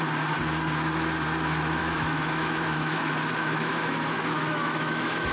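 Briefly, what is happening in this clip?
Countertop blender motor running steadily at full speed, blending a liquid batter of eggs, milk, oil and flour.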